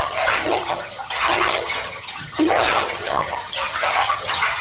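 A hand swishing and stirring the water in a filled jetted bathtub: irregular sloshes and splashes.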